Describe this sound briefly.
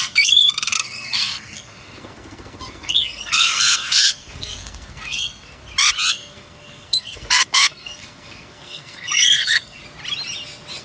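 A group of rainbow lorikeets screeching and chattering at close range, in short shrill bursts with brief pauses between them.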